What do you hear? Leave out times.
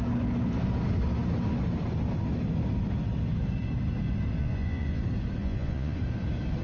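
Freight train passing close by.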